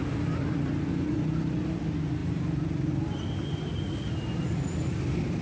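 Bus diesel engine running steadily amid road traffic.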